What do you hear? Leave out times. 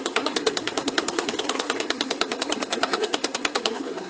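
Power forging hammer running and pounding a red-hot steel billet for a truck axle spindle.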